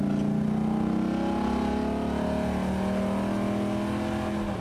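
The 2005 Dodge Ram SRT-10's 8.3-litre Viper V10 pulling at full throttle, heard from inside the cab, its note climbing steadily with the revs. Near the end the pitch drops as the revs fall away.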